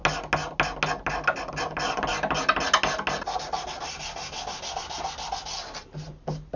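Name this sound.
hand tool on wood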